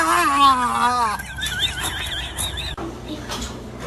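A person's long, wavering scream that slowly falls in pitch, followed by a higher, shrill wavering cry. It cuts off abruptly about three seconds in, leaving faint room sound.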